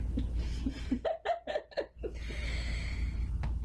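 A young woman laughing: a quick run of short laughs about a second in, then a long breathy exhale as the laugh fades.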